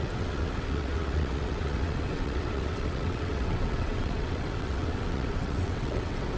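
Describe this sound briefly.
A car running, heard from inside the cabin: a steady, even low rumble of engine and road noise.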